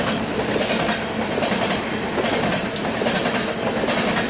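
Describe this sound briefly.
Coal hopper cars rolling past on steel wheels: a loud, steady rolling noise with repeated clicks as the wheels cross rail joints.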